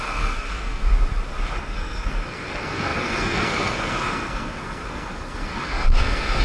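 Small ocean surf breaking close by and foam washing up the beach, a steady wash that swells a little around the middle, with wind buffeting the microphone. A single low thump near the end.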